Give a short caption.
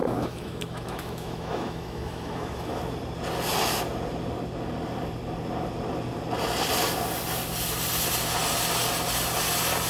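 Oxy-acetylene cutting torch hissing steadily as it flame-cuts through the steel flange of an I-beam.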